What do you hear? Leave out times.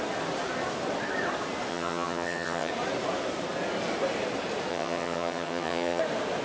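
Swimming-pool hall din: many voices talking at once over a steady wash of splashing water.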